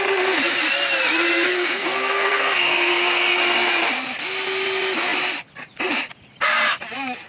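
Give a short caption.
Electric motors of a Huina remote-control excavator whining as the arm, bucket and cab move, the pitch stepping up and down. The whine stops and starts repeatedly.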